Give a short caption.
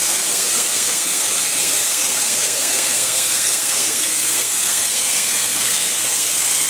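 Compressed air hissing steadily and loudly at the coupling between a locomotive and a coach, as the air-brake hoses are worked.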